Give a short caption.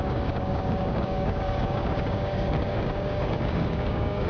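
Sportbike engines running at a steady cruising speed.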